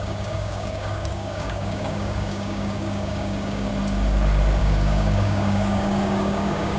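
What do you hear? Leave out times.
Gorenje WA65205 front-loading washing machine in the final spin with a king-size duvet: a steady motor and drum hum.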